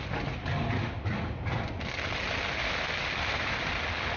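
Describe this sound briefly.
Skyscraper fireworks display going off in a dense, continuous crackle.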